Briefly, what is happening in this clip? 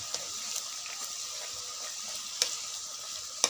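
Nimki dough pieces deep-frying in hot oil in a metal wok, with a steady sizzle.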